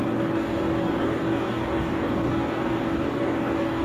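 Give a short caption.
Steady hum of laboratory equipment: a constant low-pitched tone over an even hiss, unchanging.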